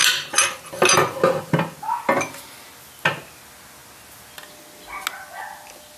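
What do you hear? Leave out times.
Steel gears on an SM465 four-speed transmission's main shaft clanking and clinking against each other and the transmission case as the shaft is worked down into place.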